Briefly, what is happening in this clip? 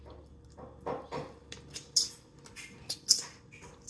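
Close-miked eating of seafood-boil crab: irregular sharp clicks, lip smacks and sucking as meat is pulled from the shell and chewed.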